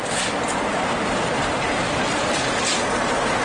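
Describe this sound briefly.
Diesel locomotive running light past at close range, its engine and wheels loud.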